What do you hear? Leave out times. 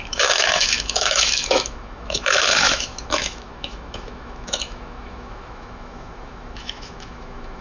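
Crispy fried crab-meat flakes poured and scraped with chopsticks out of a thin clear plastic clamshell box onto a salad, the plastic crackling and the flakes pattering down.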